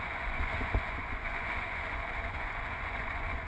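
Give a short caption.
Wind rushing over the microphone of a handlebar-mounted action camera on a road bike while riding, a steady noise with low, uneven buffeting underneath.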